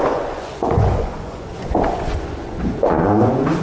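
Slow footsteps on a hard floor, about four steps roughly a second apart.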